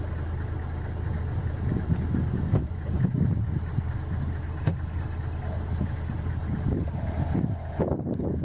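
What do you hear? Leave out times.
A vehicle engine idling with a steady low hum, with irregular low rumbles on the microphone.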